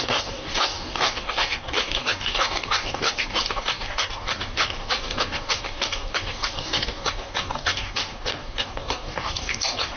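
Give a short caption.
Close-miked chewing of crisp sea grapes: a dense, continuous run of tiny crunchy pops and crackles.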